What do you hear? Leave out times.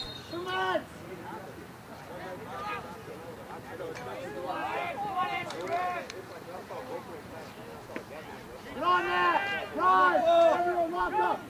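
Players and coaches shouting calls across a lacrosse field. The shouts come in three runs.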